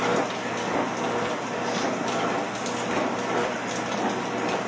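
Steady hiss of rain falling, mixed with the running of a treadmill under a person walking on it.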